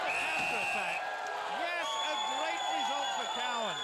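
Crowd cheering and shouting, with a man roaring in celebration. Two steady high-pitched tones cut through: a short one about half a second in and a longer one through the second half.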